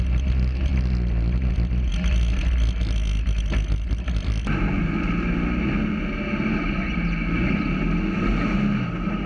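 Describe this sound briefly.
Sand rail dune buggy engine running at speed over sand, the revs rising and falling, with a heavy low wind rumble on the microphone.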